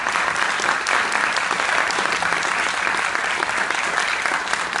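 Audience applauding: many hands clapping in a large hall, a steady dense patter.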